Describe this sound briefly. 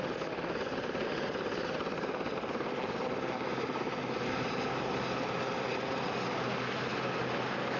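Westland Sea King search-and-rescue helicopter hovering low.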